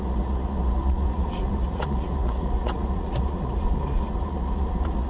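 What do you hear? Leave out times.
A car driving slowly, heard from inside the cabin: a steady low engine and road rumble, with scattered small clicks and rattles.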